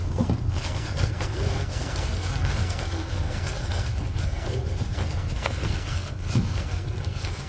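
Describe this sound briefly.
Hands handling an empty clear plastic bottle on a tabletop.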